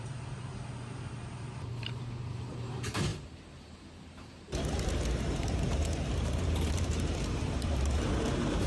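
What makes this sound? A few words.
street traffic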